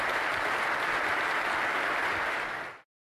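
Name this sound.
audience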